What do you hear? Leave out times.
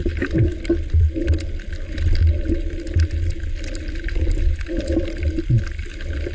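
Muffled underwater sound from a camera held below the surface while swimming: a constant low rumble with gurgling, sloshing water.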